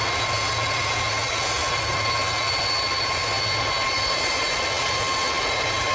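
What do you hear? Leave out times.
Boeing E-4B's four turbofan jet engines running at taxi power: a steady jet whine with constant high tones over a low rumble.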